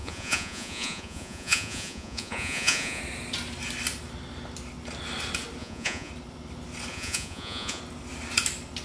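Mora 511 knife carving a wooden block in a chest-lever grip, taking off shavings in short, irregular slicing strokes heard as brief scrapes and clicks. A steady low hum runs underneath.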